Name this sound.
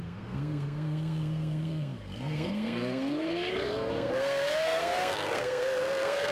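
car engine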